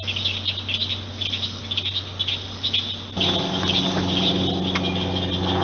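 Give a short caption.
Insects chirping in a fast pulsing chorus with a steady high whine.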